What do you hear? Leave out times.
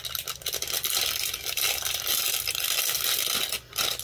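Clear plastic cellophane packet crinkling and crackling as it is handled and worked open by hand.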